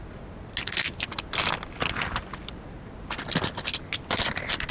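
Plastic packaging of craft supplies crinkling and clicking as it is handled and set down, in two spells of short rustles: the first about a second in, the second past halfway.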